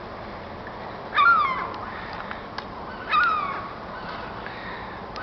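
Gull calling, one call about every two seconds, each rising briefly and then falling in pitch.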